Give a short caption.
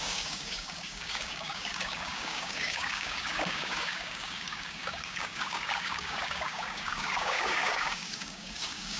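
Water trickling and running along a shallow concrete irrigation channel.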